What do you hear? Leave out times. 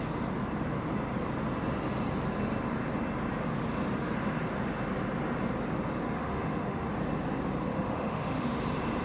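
Airbus A319CJ's twin IAE V2500 turbofan engines running steadily at taxi power: a constant jet rumble with a faint high whine.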